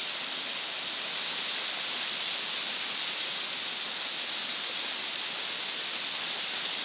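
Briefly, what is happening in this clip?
A small waterfall cascading over rocks into a shallow stream: a loud, steady rush of falling water that stays even throughout.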